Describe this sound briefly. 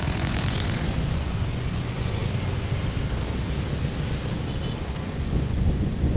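Vehicle engine idling with a steady low rumble while stopped in traffic.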